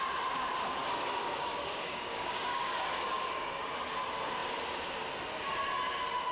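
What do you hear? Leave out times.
Steady, echoing indoor pool race noise: spectators cheering and swimmers splashing through butterfly strokes, blended into one continuous wash of sound.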